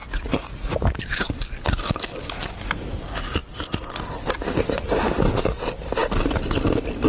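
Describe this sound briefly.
Close-miked biting and chewing of ice frozen with basil seeds: a dense, continuous run of sharp crunches and cracks as the ice is bitten off and crushed between the teeth.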